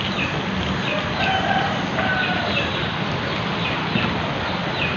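Birds chirping in short, repeated falling calls, with a couple of longer, lower held calls about one and a half to two and a half seconds in, over a steady outdoor hiss.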